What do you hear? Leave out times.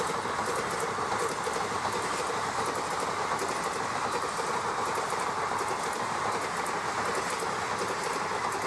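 WDP4D diesel locomotive's multi-tone air horn.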